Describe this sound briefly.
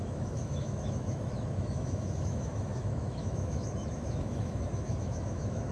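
An insect chirping in short, regular, repeated pulses.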